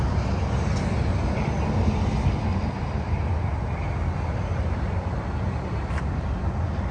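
Wind buffeting the phone's microphone outdoors: a steady, unsteady low rumble with a faint hiss of outdoor background noise.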